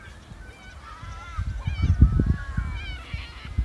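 Wind buffeting the microphone in gusts, loudest about halfway through, over faint wavering high-pitched tones.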